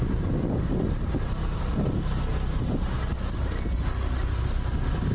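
Motorcycle engine running with a steady low rumble as the bike rides along, with wind buffeting the microphone.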